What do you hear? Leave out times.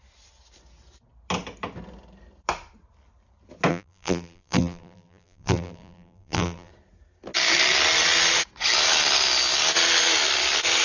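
Several sharp clicks and knocks of tools on metal.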